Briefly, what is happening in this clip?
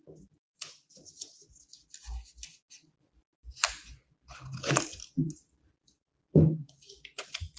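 Scissors snipping strips of glossy paper into small squares.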